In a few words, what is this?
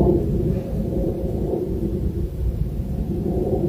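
background rumble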